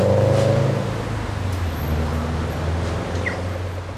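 Car engine in street traffic, a low note that rises slightly in pitch over the first second, then fades gradually.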